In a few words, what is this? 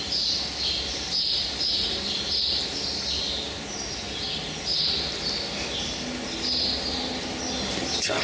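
bird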